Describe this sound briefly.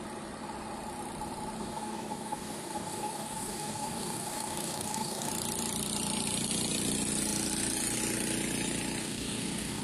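Road traffic passing on a two-lane road.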